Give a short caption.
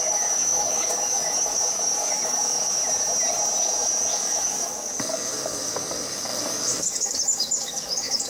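Forest insects, such as crickets, chirping and droning steadily at a high pitch.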